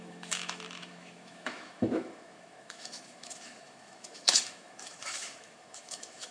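Paper petals rustling and crinkling as a handmade paper flower is squeezed and shaped between the fingers, with scattered small clicks and a dull knock about two seconds in; a sharp click about four and a half seconds in is the loudest sound.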